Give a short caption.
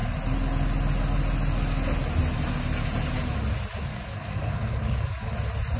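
Diesel engine of heavy construction machinery running.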